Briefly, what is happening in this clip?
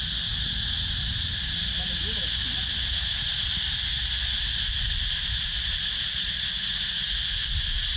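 Cicadas singing in the trees: a steady high-pitched drone that does not let up, over a low rumble.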